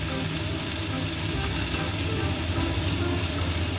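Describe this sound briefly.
Chopped mizuna sizzling steadily in a frying pan, over a constant low hum.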